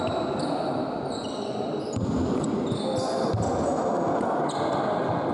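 Basketball game on a wooden sports-hall court: trainers squeak in many short, high chirps as players move, and the ball thuds on the floor a couple of times.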